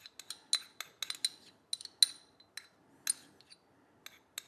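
Metal teaspoon clinking and scraping against small ceramic bowls in quick, irregular taps, scooping apricot jam out of the bowl. Each tap rings briefly.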